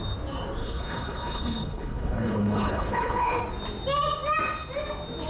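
Chatter of several voices, with high-pitched excited voices calling out between about three and five seconds in, over a thin, steady high whine.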